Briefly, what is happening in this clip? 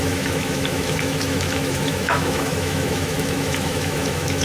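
Hot oil deep-frying in a pot, sizzling steadily.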